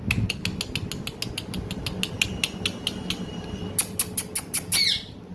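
Ring-necked parakeet giving a fast run of sharp clicking chips, about seven a second, then a few louder ones, ending about five seconds in with a short squawk that falls in pitch.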